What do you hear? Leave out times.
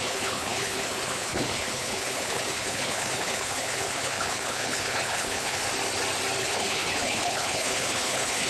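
Ventilation fans of a railway coach compartment running: a steady whirring rush of air with a faint steady hum underneath, and a few light knocks.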